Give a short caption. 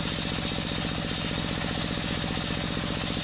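Large circular saw blade ripping a coconut-wood log lengthwise, driven by a belt from a single-cylinder stationary diesel engine running steadily underneath.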